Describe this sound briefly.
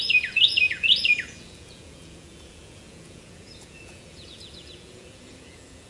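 Carolina wren singing.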